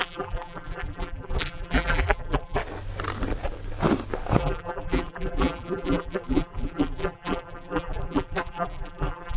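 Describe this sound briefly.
Frozen coloured ice being bitten and chewed, a dense crackling and crunching as the ice breaks in the mouth, over a steady low hum.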